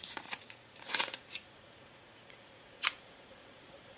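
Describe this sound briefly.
Blue masking tape being handled and pressed down by hand on a 3D printer's bed: faint short crackles and rubs in small clusters.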